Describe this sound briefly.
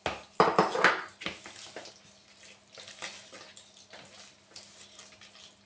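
Silicone spatula and bowls knocking and scraping as sour cherries are tipped into cake batter in a stand mixer's bowl and folded in, with scattered short knocks.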